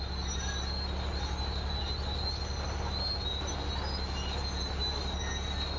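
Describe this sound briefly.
Large crawler bulldozer's diesel engine running steadily under load, with a steady high-pitched squeal over it.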